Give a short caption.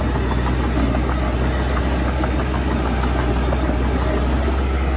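Heavy diesel earthmoving engine running.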